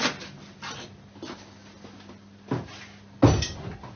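A few scattered soft knocks and clunks, with a heavier low thump about three and a half seconds in.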